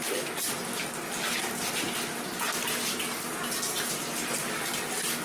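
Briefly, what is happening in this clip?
Steady splash of running tap water, with scattered clicks and taps of a filleting knife on a plastic cutting board.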